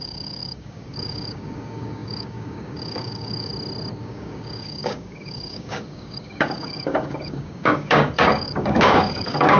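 Crickets chirping steadily. From about six seconds in comes a run of loud knocks on a wooden door, some in quick pairs, that carries on almost to the end.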